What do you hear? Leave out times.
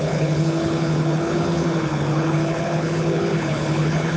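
Off-road 4x4 engine held at high revs while its wheels spin in mud.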